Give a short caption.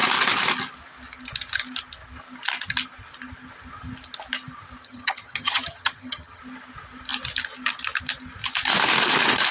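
Plastic candy and snack wrappers crinkling and crackling as they are handled and opened.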